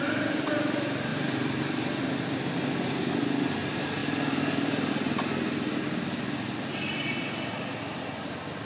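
Steady hum of a motor vehicle engine over outdoor background noise, easing off slightly near the end, with a faint short high chirp about six and a half seconds in.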